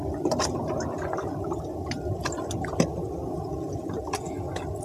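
Water sloshing and lapping against a small wooden boat's hull, with scattered light clicks and one sharper knock about three seconds in.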